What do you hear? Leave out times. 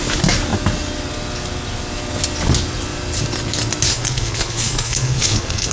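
Barber's scissors snipping hair over a comb, in irregular runs of small quick clicks.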